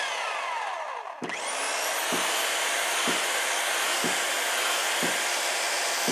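Power drill turning a long auger bit as it bores a hole into a tree trunk for a 1-inch lag screw. The motor slows briefly, then speeds up about a second in to a steady high whine, with a dull knock about once a second as the bit cuts into the wood.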